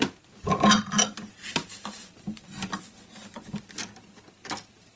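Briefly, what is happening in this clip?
Wooden binding clamps being handled and set against the edge of an acoustic guitar's body.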